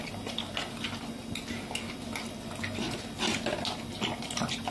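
German shepherd eating wet food from a slow-feeder bowl: faint licking and chewing with scattered small clicks, one a little louder about three and a half seconds in.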